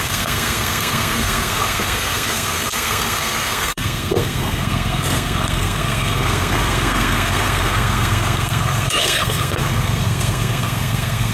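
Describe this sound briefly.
Food sizzling in a metal wok while a metal spatula stirs and scrapes through it, with frequent clinks of the spatula against the wok.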